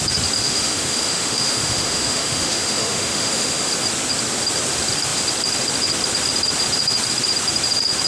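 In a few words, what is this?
insect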